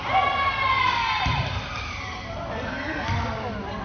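Voices calling out and shouting in a gymnasium during a volleyball rally, with a dull thud of the ball about one and a half seconds in.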